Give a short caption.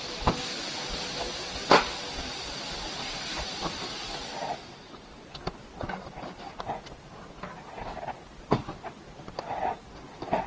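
Scattered small clicks and knocks over a faint hiss.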